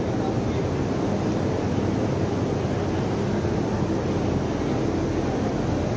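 Steady low rumble of a large exhibition hall's background noise, unchanging throughout.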